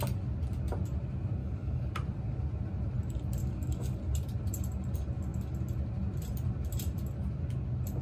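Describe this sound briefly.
Steady low rumble of lab ventilation, likely a fume hood's exhaust fan.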